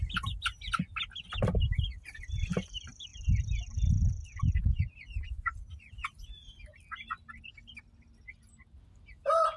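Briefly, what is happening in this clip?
Lavender Orpington pullets pecking at feed in a dish, a run of quick sharp taps, with soft clucking.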